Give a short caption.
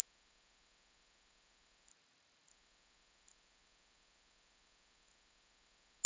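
A steady, high-pitched 7914 Hz sine-wave test tone, one pure pitch held at an unchanging level.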